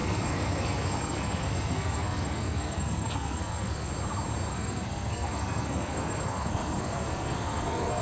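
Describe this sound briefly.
Outdoor pond ambience.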